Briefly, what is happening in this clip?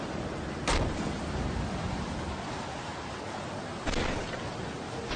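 Storm wind and rain rushing steadily, buffeting the microphone.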